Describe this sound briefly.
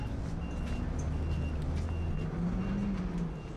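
Cabin noise of a moving city bus.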